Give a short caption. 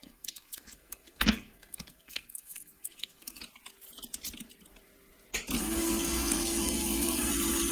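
Lego Technic parts clicked and knocked together by hand.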